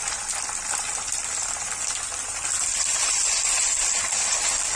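Marinated chicken pieces frying in hot coconut oil in a nonstick wok: a steady sizzling hiss with faint crackles. It gets a little louder about halfway through as more chicken goes into the oil.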